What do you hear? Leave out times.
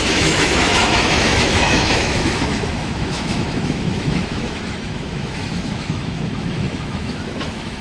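Red-and-grey LHB passenger coaches of an express rolling past close by at speed: a steady rumble and clatter of wheels over the rail joints, with brief high-pitched wheel squeals a few times.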